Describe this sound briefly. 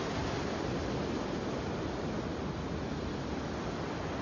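Atlantic surf breaking heavily against the shore and seawall, a steady rushing wash of waves with wind buffeting the microphone.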